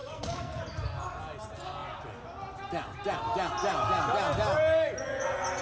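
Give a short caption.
Volleyball rally in a reverberant school gym.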